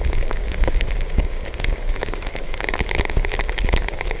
Vyžuonos, Lithuania, melting snow
a pair of contact mics in the last snow melting on spring's sun
27 February 2019, ~16:00